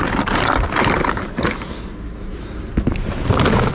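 Rustling and scattered clicks of fishing gear being handled, as when reaching for pliers. It goes quiet briefly, then comes one sharp knock about three seconds in, followed by more rustling.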